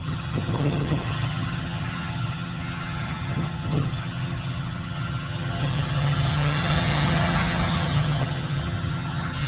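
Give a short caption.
Off-road four-wheel-drive's engine running under load.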